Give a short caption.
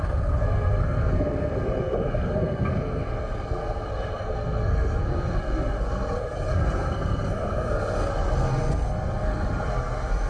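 Steady mechanical drone of machinery heard underwater during ship hull cleaning.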